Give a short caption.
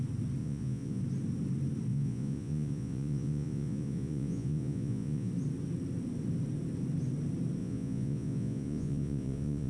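Outdoor nature ambience: a steady low rumble under a continuous high-pitched insect drone.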